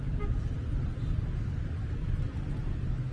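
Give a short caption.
City street traffic noise: a steady low rumble of cars on the road.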